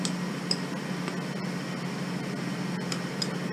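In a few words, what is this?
machine hum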